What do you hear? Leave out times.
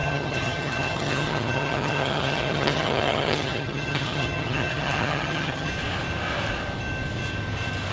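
A freight train's double-stack intermodal well cars rolling past close by: a steady rumble of steel wheels on rail, with wheel-on-joint clatter. A steady high-pitched tone runs over it.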